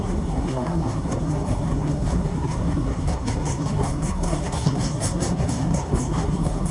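Rabbits chewing raw leafy vegetables: a fast, continuous run of small crisp crunches, heard faintly over a steady low room hum.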